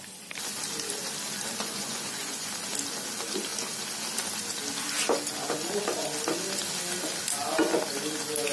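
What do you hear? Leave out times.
Malpua batter sizzling as it fries in hot ghee in a frying pan.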